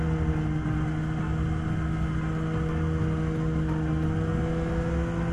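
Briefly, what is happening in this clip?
Arctic Cat ZR 6000 RR snowmobile's two-stroke 600 twin running at a steady cruising speed along a trail.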